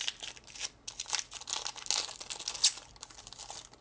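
A foil Pokémon booster pack wrapper being torn open and crinkled by hand: an irregular crackle, with one sharp crackle about three seconds in the loudest.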